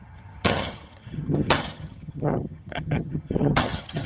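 A broken CRT television set being struck again and again with a garden fork: three hard blows, about a second in, a second later and near the end, with smaller knocks and shards of glass and plastic clattering between them.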